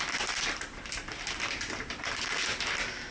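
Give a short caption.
A filled soft taco being handled on a plate: fingers tucking in shredded cabbage and folding the tortilla make quiet, irregular clicks and crinkly rustles.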